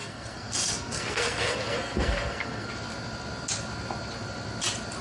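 Drinking from a glass mug: faint swallowing, then a single dull thud about two seconds in as the mug is set down, followed by a few faint isolated mouth clicks.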